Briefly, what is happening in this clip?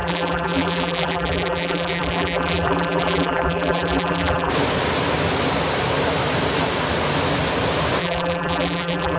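Steady, unbroken rush of fast-flowing floodwater surging through a flooded courtyard.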